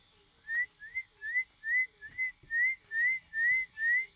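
A person whistling to call puppies: about nine short rising whistle notes, roughly two a second.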